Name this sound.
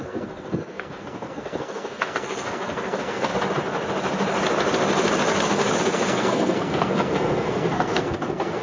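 steam train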